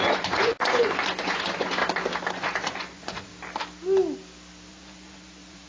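Small audience applauding, the clapping thinning out and dying away over about four seconds, with a couple of short hooting calls from the room. A faint steady hum is left once the clapping stops.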